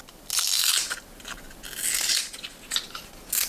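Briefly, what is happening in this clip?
Kitchen handling sounds: clicks and knocks of eggs and containers being handled and eggs cracked.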